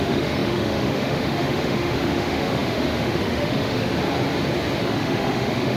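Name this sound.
train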